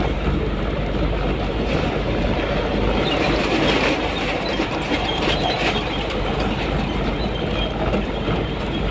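Steady engine and tyre noise heard inside the cabin of a moving vehicle, with a low hum and a busier, rattly stretch from about three to six seconds in.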